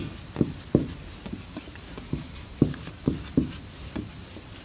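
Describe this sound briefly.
Marker writing on a whiteboard.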